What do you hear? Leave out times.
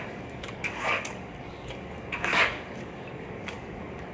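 Metal spoon and fork scraping against a plate while scooping up salad.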